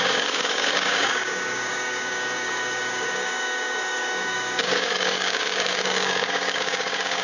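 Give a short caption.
Sharp milling machine face-milling a steel clamp blank: steady spindle and motor running with the cutter grinding through the metal.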